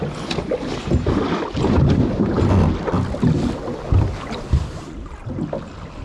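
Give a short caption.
Water sloshing and slapping against the hull of a small boat drifting on the sea, in uneven swells, with wind on the microphone and an occasional sharp knock.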